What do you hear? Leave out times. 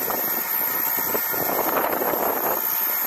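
Electric skateboard's dual 6374 brushless motors whining while under way.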